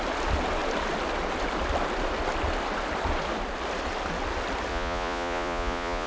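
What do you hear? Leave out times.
Shallow mountain stream running over rocks: a steady rush of water.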